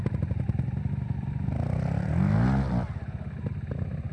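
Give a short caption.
Trials motorcycle engines running at low revs through slow dirt turns.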